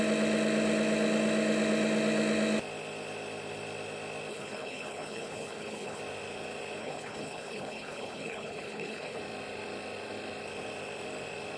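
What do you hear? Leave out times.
12-volt oil extractor pump motor running with a steady buzzing hum as it sucks engine oil out through the dipstick tube.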